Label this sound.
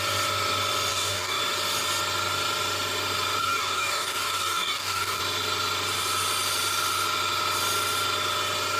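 wood lathe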